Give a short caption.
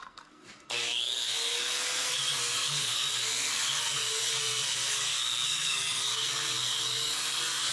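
Angle grinder fitted with a wire cup brush scouring rust and scale off rebar.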